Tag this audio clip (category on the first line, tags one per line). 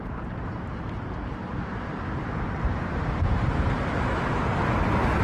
Sound effects > Vehicles
car
vehicle